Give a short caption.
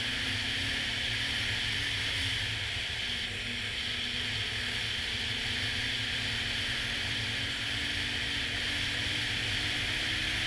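Snowmobile engine running steadily at riding speed.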